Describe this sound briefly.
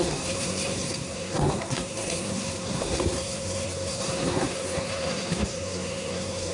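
Aeroswift vacuum cleaner running steadily while it sucks up crunchy dry debris, its even motor hum broken by constant crackling and ticking of bits being pulled in, with several louder sharp pops.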